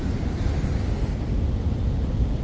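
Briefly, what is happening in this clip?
Steady, loud rush of a large waterfall, whitewater pouring over rock ledges.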